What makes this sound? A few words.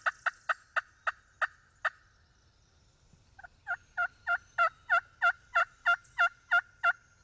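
turkey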